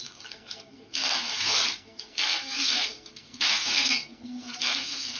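Close-up eating sounds from two people eating quickly from plates: chewing and spoons working the food, in four or five noisy bursts of about a second each.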